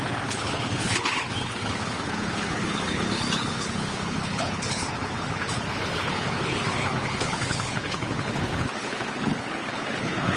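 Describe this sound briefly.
Roadside street ambience: steady traffic noise.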